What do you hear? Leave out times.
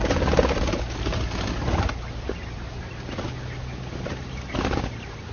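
Japanese quail moving about the aviary, rustling and scratching in the ground litter.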